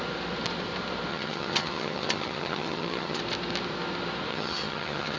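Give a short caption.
A few light wooden clicks and taps as a thin strip of scrap wood is worked into the slots of a laser-cut wooden tray. A steady hum runs underneath.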